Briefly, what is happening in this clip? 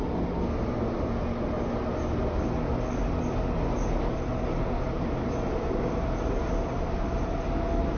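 Interior sound of a moving metro train carriage: a steady, loud rumble of wheels and running gear.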